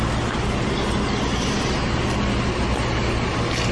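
Steady low rumble of road traffic, even and unbroken.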